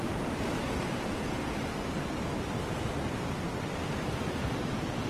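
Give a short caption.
Ocean surf washing onto a sandy beach: a steady rush of waves with louder breakers now and then, over a low rumble of wind on the microphone.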